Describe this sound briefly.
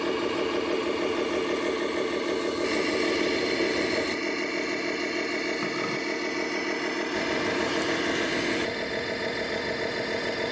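Radio-controlled Volvo FMX 8x8 dump truck model running with a continuous engine-like drone as it drives through sand.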